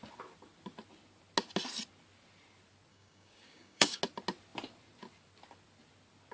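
Clicks and knocks from a homemade wooden joystick worked by hand, its handle rocking in the wooden frame: a cluster of knocks about one and a half seconds in, then a quick run of sharp clicks around four seconds in.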